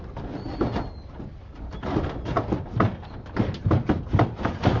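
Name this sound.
storm shutter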